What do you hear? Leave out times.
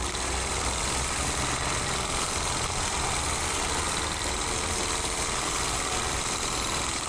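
Mamod twin-cylinder, double-acting oscillating marine steam engine running steadily under steam from a small boiler, with a continuous hiss of exhaust steam.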